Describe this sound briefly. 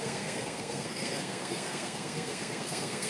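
Meter-gauge passenger train rolling past on the rails with a steady, loud running noise and a few clicks from the wheels.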